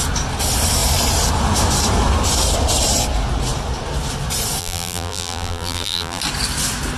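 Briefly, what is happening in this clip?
Aerosol can of Dupli-Color vinyl and fabric spray paint hissing in short, repeated bursts as it is sprayed onto car carpet.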